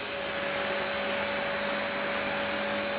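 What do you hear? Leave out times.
Vax Compact Power carpet washer running over carpet, very noisy: a steady whine over a loud rush of suction air. It grows a little quieter in steps as the machine is worked back and forth.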